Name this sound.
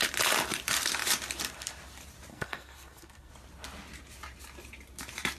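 booster pack wrapper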